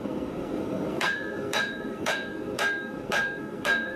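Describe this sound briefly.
Hand hammer striking a red-hot cable Damascus steel bar on the anvil while forging the blade.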